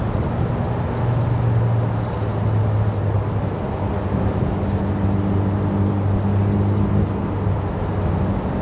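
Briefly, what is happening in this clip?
Steady city traffic noise, with a few faint thumps.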